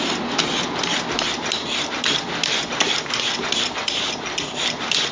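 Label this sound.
vegetable peeler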